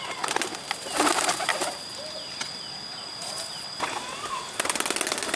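Pigeon wings flapping in short clattering bursts, the loudest and longest lasting about a second near the end.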